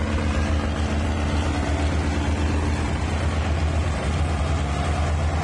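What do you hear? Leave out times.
Massey Ferguson 240 tractor's three-cylinder diesel engine running hard, pulling a trolley heavily overloaded with sugar cane.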